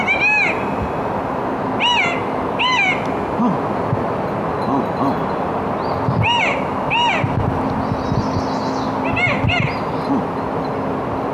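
A bird calling: short, high, arched calls, mostly in quick pairs, repeated about six times, with a few soft knocks in between.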